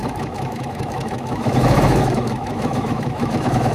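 Bernina 505 QE sewing machine stitching continuously while free-motion quilting, with its BSR stitch-regulator foot fitted: a rapid, even run of needle strokes, a little louder about halfway through.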